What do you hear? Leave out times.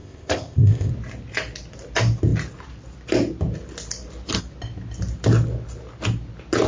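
Slime loaded with glitter, sequins and beads being folded and kneaded by hand.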